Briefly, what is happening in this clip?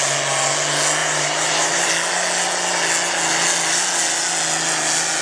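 International Harvester farm tractor's diesel engine running flat out under heavy load while pulling a weight-transfer sled.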